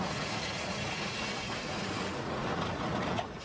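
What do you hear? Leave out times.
Ice-shaving machine grinding a block of ice into snow, a dense rasping noise over a low hum.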